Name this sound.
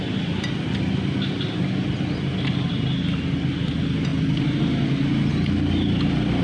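vehicle engine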